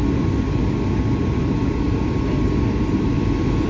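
Steady airliner cabin noise during a low descent on approach: engine and airflow noise, mostly a low rumble, with a faint steady tone above it.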